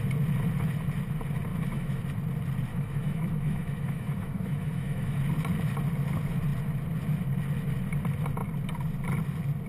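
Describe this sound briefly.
Airflow rushing over a camera mounted on a hang glider in flight: a steady low wind buffeting on the microphone.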